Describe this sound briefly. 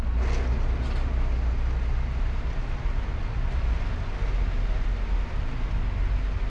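Mercedes-Benz OC500RF bus on the move.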